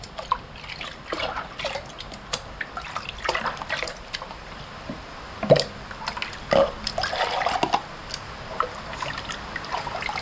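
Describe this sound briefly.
Homemade star apple punch being scooped from a metal pot with a small dipper and poured into plastic cups, splashing and dripping. Irregular knocks and clicks of the dipper against the pot and cups run through it.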